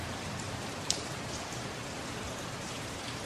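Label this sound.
water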